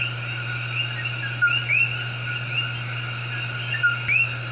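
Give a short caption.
Outdoor nature ambience.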